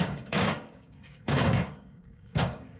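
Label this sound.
knocking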